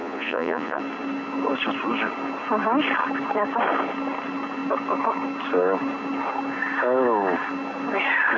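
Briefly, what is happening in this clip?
Spacewalk radio loop.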